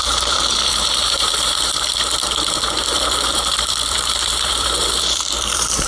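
Fire crackling: a steady hiss dotted with dense, irregular small snaps from burning brush.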